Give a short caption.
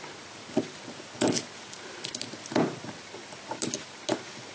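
Small screwdriver prying at the retaining clip on the back of a lock cylinder's brass plug: metal scraping and irregular sharp clicks, about half a dozen of them louder snaps.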